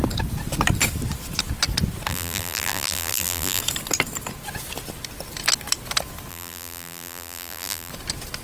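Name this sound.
wooden poles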